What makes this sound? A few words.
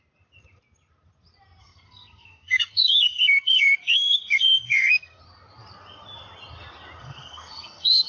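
magpie-robin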